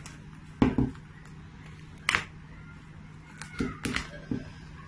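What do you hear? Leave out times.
Plastic cling film being pulled off its roll, stretched and cut: a handful of scattered crinkles and sharp clicks.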